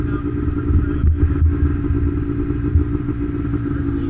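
Snowmobile engines idling at a race start line, a steady drone. A couple of sharp knocks come about a second in, and near the end the engine note steps up a little as the throttle is opened.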